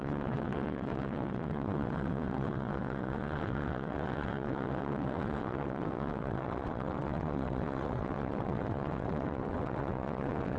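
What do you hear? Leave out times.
Steady road traffic noise from cars driving along the roads and roundabout, a continuous rush of engines and tyres, with wind buffeting the camera's built-in microphone.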